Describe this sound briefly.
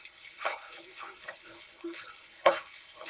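Plastic spatula scraping and knocking against a nonstick frying pan while rice, scrambled egg and diced ham are stirred together, over a faint sizzle of frying. The knocks are irregular.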